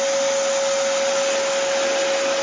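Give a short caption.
Shop vac switching on as the dust collector for a scroll saw.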